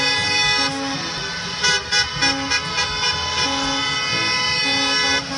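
School bus horns honking: a held, blaring horn tone with shorter toots breaking in around the middle.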